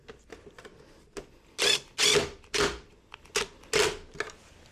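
Cordless drill-driver run in five short bursts on the screws of a scooter's handlebar cover, after a few faint ticks.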